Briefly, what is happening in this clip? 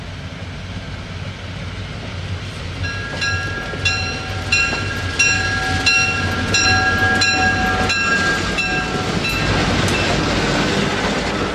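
Diesel passenger locomotive running with a low rumble, its multi-chime air horn sounding a string of short blasts over a held chord.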